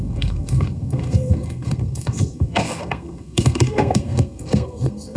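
Irregular light clicks and taps of small objects being handled on a tabletop, a few sharper ones in the second half.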